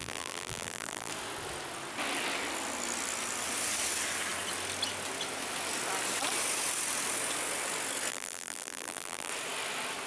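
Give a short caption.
A group of cyclists riding past on a paved path, with the riders talking and calling out over the noise of the bicycles.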